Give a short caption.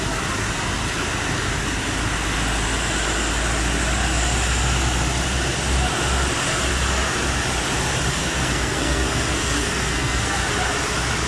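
Heavy rain pouring steadily onto a wet road.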